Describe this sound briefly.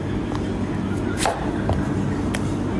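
Chef's knife chopping tomatoes on a white plastic cutting board.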